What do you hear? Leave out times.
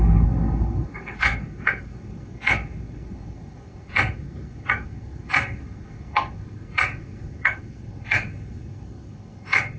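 Class 07 shunter DCC sound file played through the model's small speaker.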